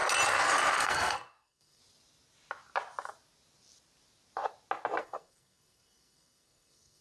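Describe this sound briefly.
Polished brass lens tubes and threaded rings of opera glasses set down on a wooden table: three short clusters of light metallic clinks and taps.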